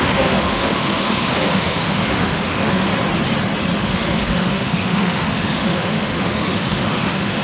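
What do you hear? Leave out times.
Bottled-water washing, filling and capping line running: a steady rushing hiss over a low hum, with faint steady tones and no distinct knocks.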